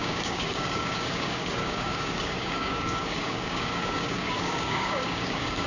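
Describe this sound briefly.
Steady running, trickling water in a shark holding pool.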